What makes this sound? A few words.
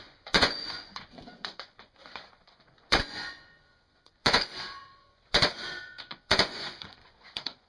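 submachine gun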